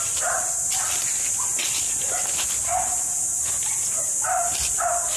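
An animal calling in short, mid-pitched calls about six times, with scattered crackles of steps through dry leaf litter and a steady high-pitched drone behind.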